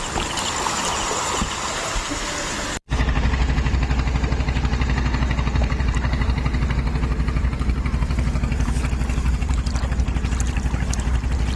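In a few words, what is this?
boat engine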